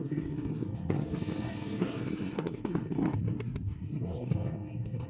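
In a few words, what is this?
fireworks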